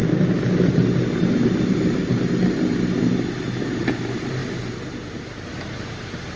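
OO gauge model Ruston 48DS diesel shunter running along the track with a wagon: a steady low mechanical hum and rumble, louder for the first half as it passes close, then fading.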